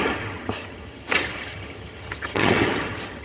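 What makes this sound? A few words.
firework battery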